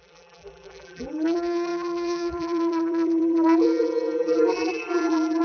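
Wolves howling: long, held howls overlapping one another, with another howl joining about three and a half seconds in.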